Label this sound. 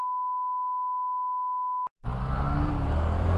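censor bleep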